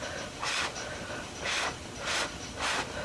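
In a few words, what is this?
breath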